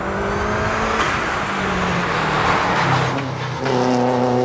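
Subaru Impreza WRX STI's turbocharged flat-four engine at race pace, its note falling over the first three seconds as it comes into a bend. About four seconds in, it gives a louder, steady note as the car pulls out of the corner.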